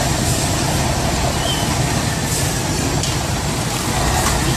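Steady outdoor street noise with a low rumble of passing traffic.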